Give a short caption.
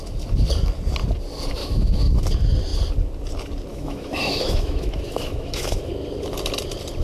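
Footsteps crunching through dry leaf litter, twigs and grass, with irregular crackles and scrapes of brush.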